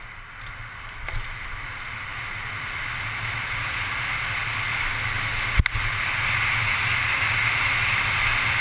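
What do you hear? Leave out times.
Wind rushing over a bike-mounted GoPro camera's microphone, with tyre rumble from a Scott Scale 10 mountain bike descending fast on asphalt.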